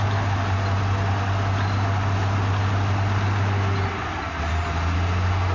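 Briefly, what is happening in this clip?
Komatsu crawler bulldozer's diesel engine running under load as it pushes rock and dirt: a loud, steady low drone that dips and shifts slightly now and then, under a wide rough noise.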